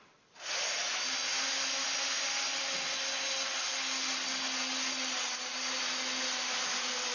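Electric drill boring pilot holes for screws through a hardboard panel into the wooden frame, starting about a second in and then running steadily at an even speed.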